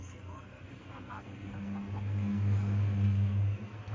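Ferrari engine running with a steady low note that gets clearly louder from about halfway through and drops just before the end, with faint crowd voices.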